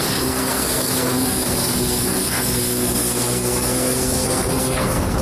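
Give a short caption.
1993 Kawasaki 650SX stand-up jet ski's two-stroke twin engine running at a steady speed while under way, with water rushing past the hull.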